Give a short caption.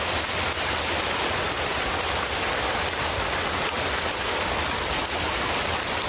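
Heavy rain falling steadily, a dense, even hiss with no breaks, over a faint low rumble.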